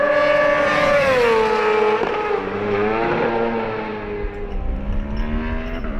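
Supersport race motorcycle going past at speed on the main straight, its high-revving engine note dropping steeply in pitch about one and a half seconds in as it goes by. A low rumble takes over in the second half.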